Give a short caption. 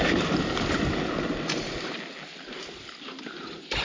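KTM EXC dirt bike's four-stroke single-cylinder engine running loud from on board the bike, the throttle rising and easing as it rides along a trail.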